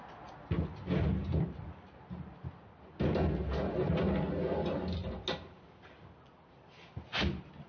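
Knocks and scraping as a round wire-mesh bee cassette is slid into a plywood heat chamber, followed about two seconds later by a single knock as the chamber's round wooden hatch is shut.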